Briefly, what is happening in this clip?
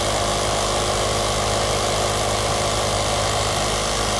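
Handheld 12-volt car vacuum running as an air compressor, its small electric motor buzzing steadily as it pumps air through a hose into an exercise ball.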